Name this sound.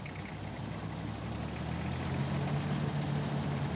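tractor engine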